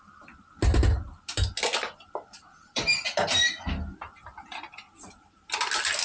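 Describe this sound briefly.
Spoon scraping and knocking as crème fraîche is spooned out of its tub into a Dutch oven: four short bouts of scraping and clatter, the third with a squeak.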